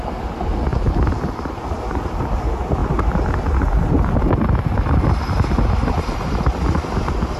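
Wind buffeting the microphone: a loud, uneven low rumble that rises and falls, with a few brief crackles.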